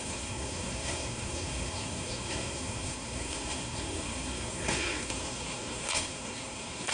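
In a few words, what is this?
knocking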